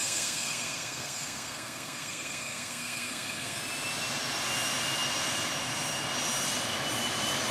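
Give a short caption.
Twin-engine business jet's rear-mounted turbofans at takeoff power. A high whine, rising slightly in pitch, sits over the engine roar.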